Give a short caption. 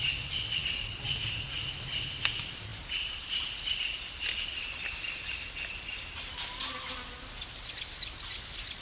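Forest ambience of insects and birds: a steady high-pitched insect trill throughout.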